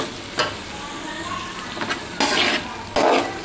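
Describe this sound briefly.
Metal spatula stirring and scraping bitter gourd masala around a metal kadai, over a light, steady sizzle of frying. A few sharp scrapes and clinks against the pan stand out.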